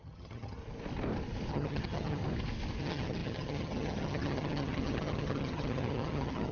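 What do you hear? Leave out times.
Mountain bike descending a rough trail.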